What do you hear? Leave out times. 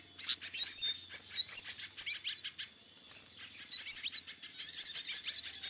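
A bird-lure recording of many small songbirds calling at once in a noisy commotion. High-pitched quick ticking calls and trills overlap with repeated short, rising whistled chirps.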